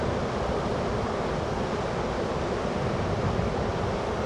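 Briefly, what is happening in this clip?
Hurricane-driven ocean surf breaking and washing toward shore, a steady, unbroken rush of water.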